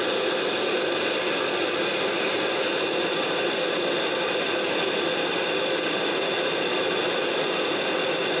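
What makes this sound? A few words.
hot air gun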